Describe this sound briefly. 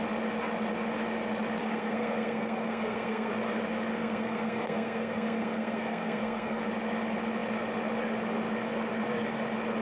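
Steady hum of running aquarium equipment.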